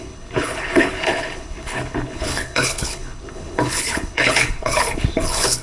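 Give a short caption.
A spoon stirring thick pakora batter in a metal bowl: faint, irregular scrapes and light clinks of the spoon against the bowl.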